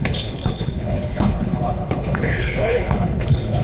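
A volleyball being struck by players' hands and forearms during a rally: several sharp slaps, the loudest about one and a half seconds in.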